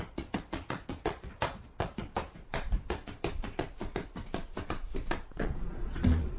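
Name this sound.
metal utensil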